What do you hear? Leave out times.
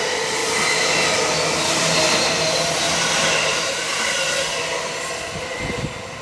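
Electric commuter train in Tokaido Line colours pulling out along the platform.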